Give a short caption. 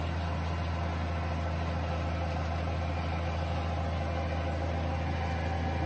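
Tractor engine running at a steady speed, driving PTO-powered farm machinery.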